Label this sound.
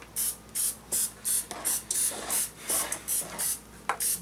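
spray can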